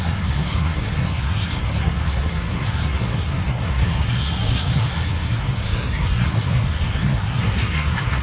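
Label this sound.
bird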